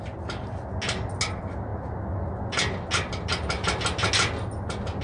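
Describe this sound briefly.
Foam paint brush rubbing and dabbing along a painted wooden fence picket in short, irregular strokes, over a steady low hum.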